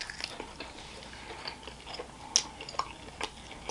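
A person chewing a bite of crispy fried chicken wing coated in thick sauce, close to the microphone: irregular crunches and wet clicks of the mouth, with a few sharper ones past the middle.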